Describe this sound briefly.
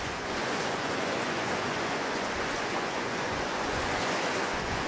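Ocean surf washing steadily on the shore, with wind buffeting the microphone in low rumbles now and then.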